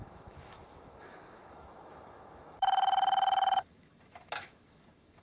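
Landline telephone ringing once: a single ring about a second long, starting about two and a half seconds in.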